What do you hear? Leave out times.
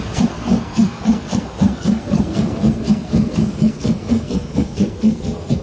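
Narrow-gauge steam locomotive working.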